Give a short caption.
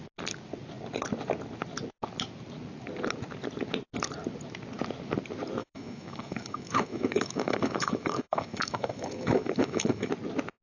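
Close-miked crunching and chewing of chalk pieces eaten with sour cream, the sharp crunches coming in bursts with short pauses between mouthfuls.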